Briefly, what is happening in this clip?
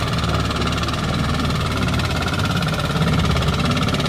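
Turtle-tiller hand tractor's engine running steadily under load as the machine churns through soft, boggy paddy mud, which makes it hard to till.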